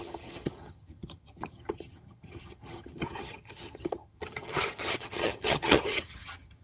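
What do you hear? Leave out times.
Hands handling a new Air Jordan 1 Low sneaker: fingers rubbing and scratching over the leather, laces and paper stuffing in quick, irregular rustles.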